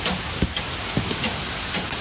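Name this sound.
clock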